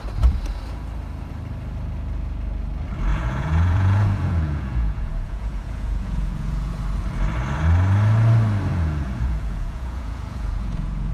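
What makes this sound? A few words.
diesel engine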